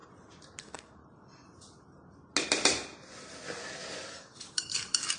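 A spoon clinking and scraping against a mixing bowl as ghee is spooned in: a clatter about two seconds in, then a run of quick clinks near the end.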